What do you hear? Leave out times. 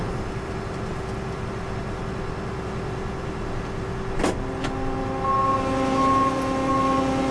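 Compressed air hissing as dust is blown out of a combine harvester, over a steady engine hum.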